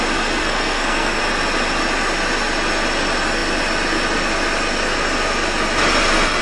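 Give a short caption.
Electric air pump running steadily as it inflates an air mattress.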